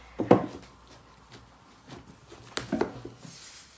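Two dull thumps on a wooden pastry board, about two and a half seconds apart, as a ball of dough is handled on it; the first is the louder.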